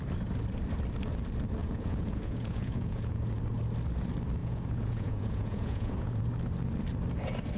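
Truck cab noise while driving on a muddy, rutted dirt road: a steady engine drone and low road rumble, with scattered knocks and rattles from the rough surface.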